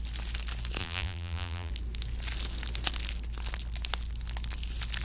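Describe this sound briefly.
Crinkly plastic packaging handled and crumpled close to the microphone: a dense, irregular run of small crackles.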